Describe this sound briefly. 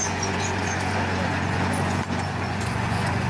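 Diesel engine of a small dump truck or bulldozer working on a fill site, running steadily with its speed shifting a few times, with scattered metal clanks and rattles.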